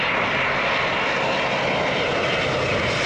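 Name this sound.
jet airliner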